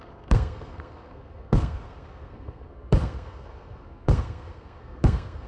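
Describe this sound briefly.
Aerial firework shells bursting overhead.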